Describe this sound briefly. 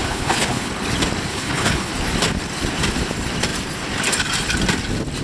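Horse-drawn inline small-square hay baler and Norden Mfg 1534 hay accumulator working in the field: a steady mechanical rumble with irregular clanks and clicks as bales are pressed and carried up into the accumulator.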